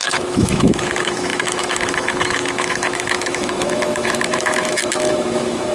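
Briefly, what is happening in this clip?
Socket wrench clicking, with metal tools and bolts clinking, as bolts are backed out of an outboard's intake shroud.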